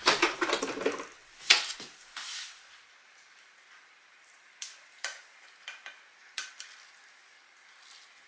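Rice cooker lid released and swung open with a run of plastic clicks and knocks, the loudest about one and a half seconds in. A few faint light ticks follow as gloved fingers lift the kombu out of the inner pot.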